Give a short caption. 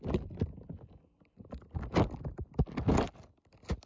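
Handling noise from a phone being moved about.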